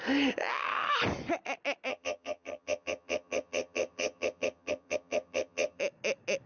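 A man's voice doing a witch's cackle: a loud high cry, then a rapid, even string of short 'ha' notes, about five a second, kept up for several seconds.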